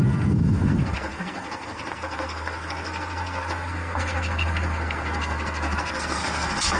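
A coin scraping the coating off an instant scratch lottery ticket in repeated short strokes. A dull low thump comes in the first second, a low steady hum runs underneath, and sharper scrapes come near the end.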